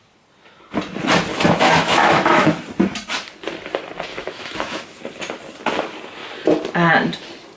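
Rustling and light knocks as a black leather handbag is pulled out and handled on a table, mixed with a woman's voice murmuring. It starts after a silent gap of under a second.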